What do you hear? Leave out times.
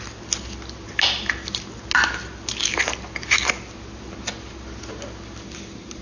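Plastic slime containers being handled and opened, with sharp clicks and snaps, and glittery slime squelching and peeling off in sticky pulls as it is drawn out by hand into a bowl of slime. The sounds come in irregular short bursts with quiet gaps between them.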